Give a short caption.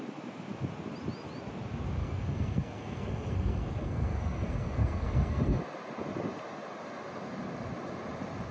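Rushing water of river rapids, a steady hiss, with wind gusting on the microphone.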